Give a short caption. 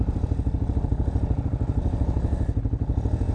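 250 cc motorcycle engine idling steadily off-road, with an even, rapid pulse and no revving.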